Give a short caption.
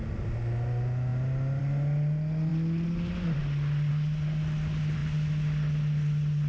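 Motorcycle engine running under load on a climb, with wind rushing over the microphone.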